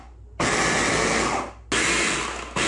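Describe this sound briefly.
Electric hand blender with a chopper bowl chopping peeled garlic cloves into paste, run in pulses.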